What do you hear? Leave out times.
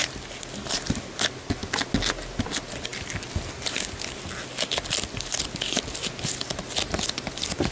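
Soft putty-like slime studded with small foam beads, kneaded, stretched and folded by hand, giving many small irregular crackles, pops and tearing sounds throughout.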